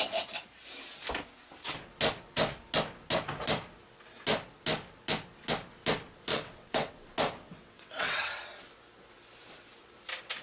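Claw hammer driving nails into wooden trim overhead: a steady run of about fifteen sharp strikes, two to three a second, which then stops.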